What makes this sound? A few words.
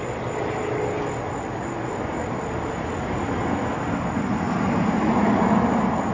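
background noise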